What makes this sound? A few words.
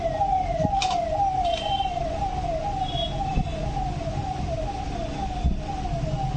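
siren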